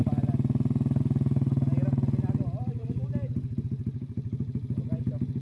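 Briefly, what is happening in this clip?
Small single-cylinder underbone motorcycle engine running under way, opened up and eased off in three uneven surges as the throttle is worked by the rider's feet instead of his hands.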